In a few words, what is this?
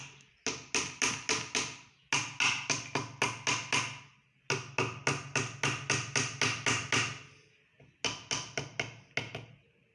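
tool tapping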